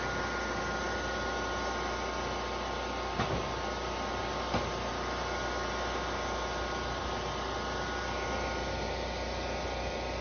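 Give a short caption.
The engine of an Ariens Mammoth runs steadily, with a constant engine note, as its front plow blade pushes heavy wet snow.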